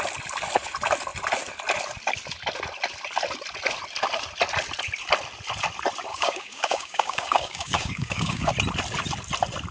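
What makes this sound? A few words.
water splash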